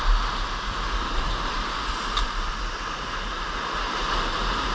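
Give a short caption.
Ocean surf washing against a rocky shoreline, with wind buffeting the microphone in low gusts.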